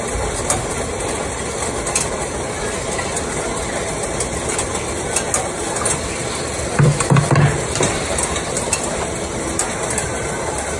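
Water heating in a large metal pot on a stove burner, close to the boil: a faint steady hiss with scattered small ticks. A brief cluster of knocks comes about seven and a half seconds in.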